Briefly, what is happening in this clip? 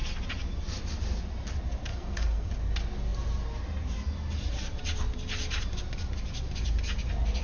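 Ballpoint pen writing on a sheet of paper: irregular runs of short scratching strokes with brief pauses between words, over a low steady rumble.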